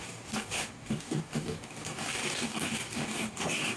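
Hands turning fluffy slime out of a plastic tub and handling it: soft, sticky crackling with scattered clicks from the slime and the tub.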